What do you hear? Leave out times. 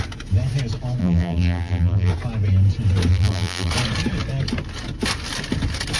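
A man's low voice sounding without clear words, with a few sharp clicks and knocks scattered through it.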